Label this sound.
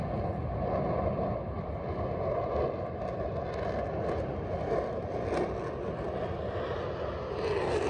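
jet aircraft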